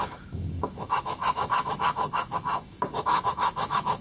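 Coin scraping the latex coating off a lottery scratch-off ticket, in quick, even back-and-forth strokes of about five a second. There is a short pause before the first second and another about three seconds in.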